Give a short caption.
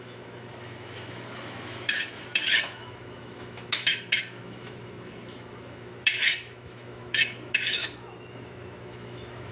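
Metal ladle scraping and clinking against an empty aluminium wok in short strokes, in several small groups, over a steady low hum.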